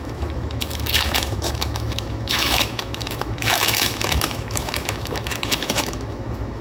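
A Pokémon booster pack's foil wrapper crinkling and tearing open in a few short bursts, the loudest about three and a half seconds in, followed by lighter rustling.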